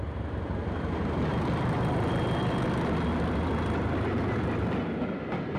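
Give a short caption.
Diesel locomotive sounding its horn in a few short toots.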